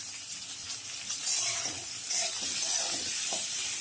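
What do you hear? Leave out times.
Chopped onions and tomatoes sizzling steadily in hot oil in a pan.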